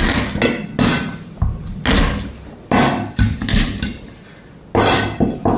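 A Chinese cleaver knocks sharply on garlic cloves against a wooden cutting board as the cloves are smashed flat. The knocks come one at a time about a second apart, then stop for about a second, and come quicker near the end.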